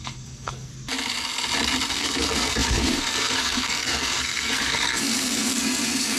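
An RV kitchen faucet running a full stream of water into a plastic sink basin, starting abruptly about a second in and running steadily. Before it, a few light clicks of a brass garden-hose fitting being handled.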